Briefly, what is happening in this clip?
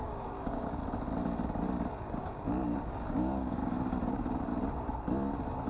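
Enduro dirt bike engine ridden hard, revving up and dropping back again and again under the throttle.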